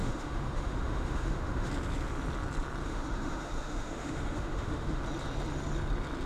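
A vehicle driving along a campground road: steady engine and road rumble, with a low hum that fades and comes back.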